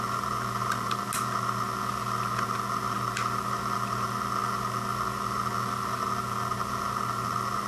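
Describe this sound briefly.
A steady hiss and hum of background noise, with a few sparse, short clicks and taps of small plastic parts as a wireless optical mouse and its USB dongle are handled.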